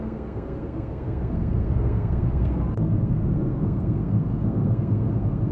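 Road and engine noise heard inside a moving car's cabin: a steady low rumble that grows louder about two seconds in.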